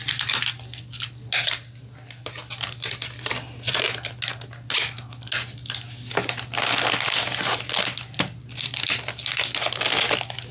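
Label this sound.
wrapping paper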